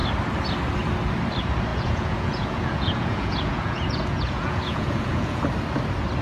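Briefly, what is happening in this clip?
Street traffic.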